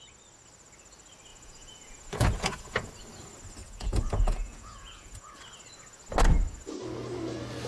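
A car door being unlatched and opened with a sharp click, some low thuds and shuffling as someone climbs out, then the door shut hard near the end; the shutting is the loudest sound.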